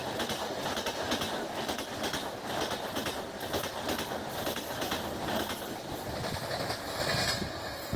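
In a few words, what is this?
train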